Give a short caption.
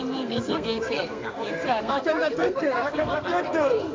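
Several people talking at once in a close crowd: steady overlapping chatter, with no single voice standing out.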